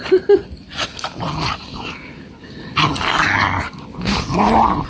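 Two beagles playing rough in deep snow: a few short yips near the start, then the rustle of their scuffling in the snow and a play growl near the end.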